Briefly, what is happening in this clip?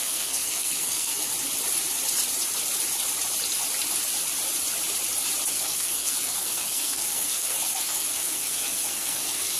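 A small rocky forest stream trickling and flowing steadily, with a few faint, short ticks scattered through it.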